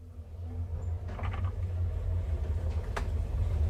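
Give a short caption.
Traction elevator car travelling in its shaft.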